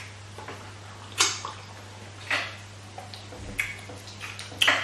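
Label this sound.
food squishing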